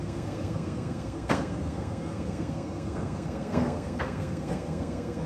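Steady low rumbling kitchen background noise, with a few short sharp knocks: one about one and a half seconds in and a small cluster around four seconds in.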